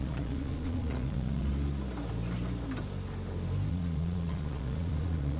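Off-road 4x4's engine running, revving up and back down about one and a half seconds in, then settling to a steady lower note. Scattered light clicks over it.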